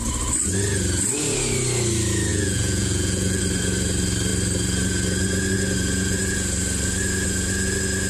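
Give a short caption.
Four-cylinder carbureted motorcycle engine idling steadily during carburetor synchronization.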